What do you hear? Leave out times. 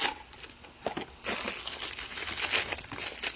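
Crinkling of a clear plastic bag and rustling of a cardboard box as a new cartridge oil filter is taken out of its packaging and unwrapped by gloved hands, in irregular crackles.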